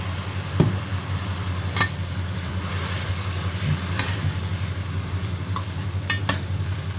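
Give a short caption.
Sprouted soybeans and shrimp stir-frying in a stainless steel wok with a steady sizzle, while a metal spatula scrapes through them and clinks sharply against the pan several times.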